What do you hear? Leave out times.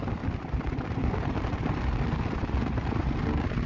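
Wind buffeting the camera microphone on a KTM Duke 390 cruising at about 80 km/h, with the bike's single-cylinder engine running underneath.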